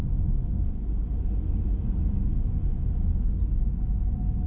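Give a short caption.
Car driving at low speed along city streets: a steady low rumble of engine and tyres on the road, with a couple of faint brief clicks.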